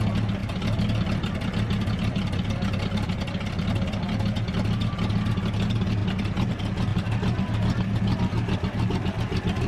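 A hot rod's engine idling steadily and loud.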